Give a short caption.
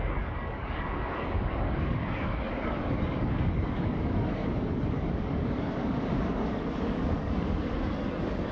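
Jet noise from a Boeing 787-9's Rolls-Royce Trent 1000 turbofans on final approach, a loud steady rumble as the airliner flies past and descends towards the runway.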